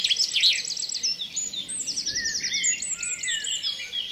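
Small songbirds chirping and trilling over one another in fast runs of short high notes, thinning out near the end.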